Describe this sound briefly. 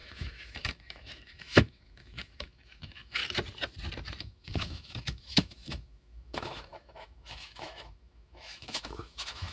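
Stiff clear plastic calendar sleeve crinkling and crackling, with irregular sharp clicks, as a calendar card is slid into it and fitted at the back.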